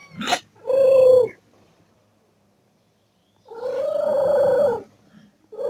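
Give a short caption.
Cat meowing: a run of about five drawn-out calls.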